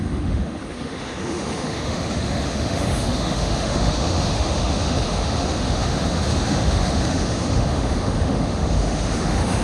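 Steady rush of water pouring over a canal weir, getting louder about a second in.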